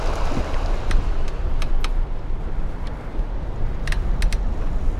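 Wind buffeting the microphone, a steady low rumble. In the first half second a splashing wash fades as a flock of water birds patters off across the water, and a few short sharp clicks come about a second in and again about four seconds in.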